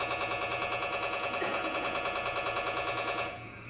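Hand-held RF radiation meter's audio output giving a rapid, even chattering pulse as it picks up pulsed microwave signals. It cuts off about three and a half seconds in.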